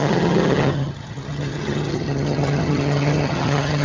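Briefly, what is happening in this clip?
Top Fuel dragster's supercharged nitromethane V8 idling loudly and steadily at the starting line.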